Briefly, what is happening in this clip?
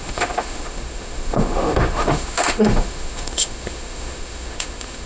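Scattered light clicks and knocks of metal tools and a brass cartridge being handled at a Hornady single-stage reloading press.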